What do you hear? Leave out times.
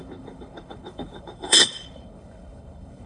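Paintbrush knocking against a small ceramic paint dish while being loaded: a clink, a quick run of light ringing taps.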